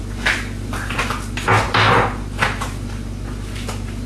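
A few short knocks and thuds of things being handled in a kitchen, the loudest two close together just before the middle.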